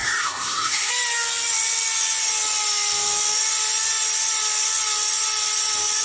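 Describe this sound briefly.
Air-powered random-orbital sander running with a steady high whine while sanding hard, paint-soaked wooden truck-bed boards.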